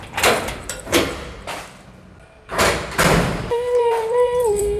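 Keys clicking in a door lock, then a metal-framed door banging shut with a thud. Afterwards a held tone sounds for about a second and a half, stepping in pitch twice before it stops.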